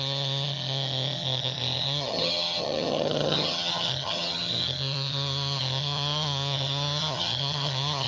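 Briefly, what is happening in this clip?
Two-stroke chainsaw with a dull chain cutting into a thick, dense, hard tree trunk, the engine held under load at a steady pitch.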